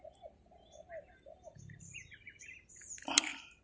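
Birds calling: a run of low arching notes in the first second and a half, with short high chirps throughout. A brief sharp rustle close by, just past three seconds, is the loudest sound.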